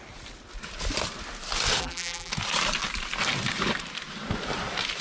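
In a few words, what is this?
footsteps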